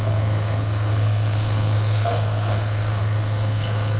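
Loud, steady electrical mains hum through the sound system, with many overtones above a deep base tone. A brief faint sound comes through about two seconds in.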